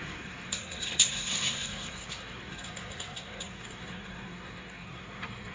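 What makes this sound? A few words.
handling noise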